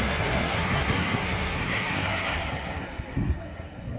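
A Hitachi Intercity Express Train passing at speed: a broad rushing noise, loudest as it goes by, that fades away over about three seconds. Wind buffets the microphone throughout.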